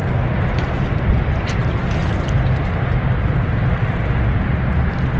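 Steady low rumble of wind buffeting the microphone, unchanging throughout.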